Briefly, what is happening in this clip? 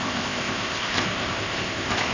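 Twin GE CF34 turbofans of a Canadair CRJ-200 regional jet at takeoff power: a steady jet noise with a thin whine as the aircraft rolls and climbs away.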